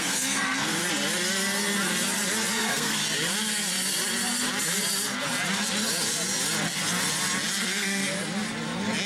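Motocross bikes' engines revving up and down as they ride the dirt track, more than one at once, over a steady drone.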